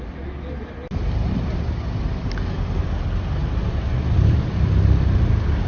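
Road traffic on a town street: cars going by, with a low, uneven rumble. The sound jumps louder about a second in and grows a little toward the middle.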